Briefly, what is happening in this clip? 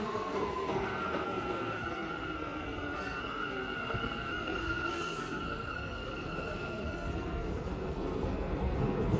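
New York City Subway C train pulling into the station, its motor whine falling in pitch as it slows.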